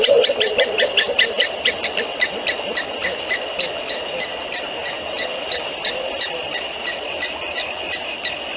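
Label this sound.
bird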